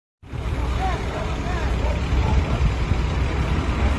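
Steady low rumble of idling truck engines, with faint indistinct voices; it starts after a short silence at the very beginning.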